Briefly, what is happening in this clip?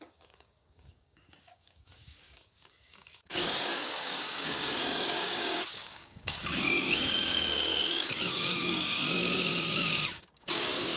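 Power tool spinning a coral abrasive stripping disc against the truck cab's sheet steel, grinding the paint off down to bare metal.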